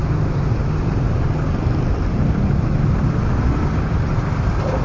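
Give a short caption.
Motorcycle riding through city traffic: the engine's steady low hum mixed with road and wind noise and the sound of other traffic around it.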